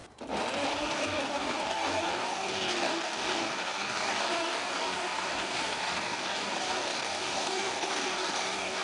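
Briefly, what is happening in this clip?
Countertop blender running, blending ice cubes, strawberries and milk into a smoothie.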